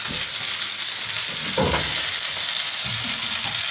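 A fresh ling fillet sizzling steadily in a thin layer of hot oil in a frying pan, the oil hot enough to spit. A few soft low knocks sound as the fish is worked in the pan, the strongest about two seconds in.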